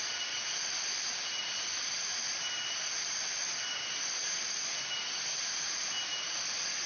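Steady rush of a forest spring stream, overlaid with a high-pitched call that pulses on and off about once a second.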